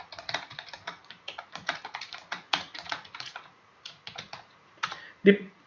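Typing on a computer keyboard: a quick run of keystrokes, a short pause a little past the middle, then a few more keys.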